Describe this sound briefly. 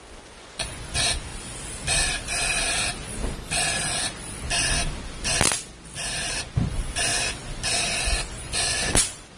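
Eastwood Dual-Voltage powder coating gun's compressed air hissing in short on-and-off spurts as the trigger is worked.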